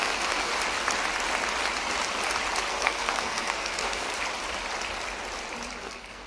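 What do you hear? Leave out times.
Audience applauding steadily.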